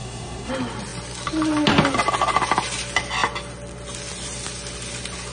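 A large spatula scrapes under and knocks against a small nonstick frying pan while a smashed-potato patty sizzles in it, as the patty is lifted and turned. A sharp knock about one and a half seconds in is the loudest sound. It is followed by about a second of crackling and scraping, then a couple of lighter taps.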